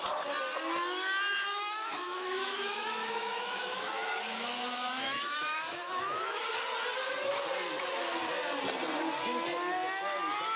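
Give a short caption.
Formula One cars' 2.4-litre V8 engines accelerating past one after another. Each one's note climbs in a stepped, rising whine broken by quick upshifts, and the passes overlap.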